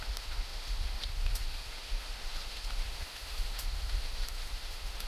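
Chicken wings deep-frying in hot oil in a large wok: a dense, steady sizzle full of small crackling pops, over a low rumble.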